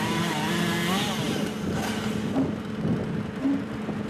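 Engine running steadily, its pitch wavering up and down in the first second or so, with a couple of short louder blips later on.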